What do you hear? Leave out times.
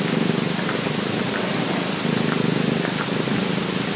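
Domestic cat purring softly and steadily.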